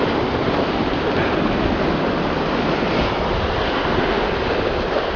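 Sea surf surging and breaking over a rocky shoreline, a steady rushing wash, with wind buffeting the microphone.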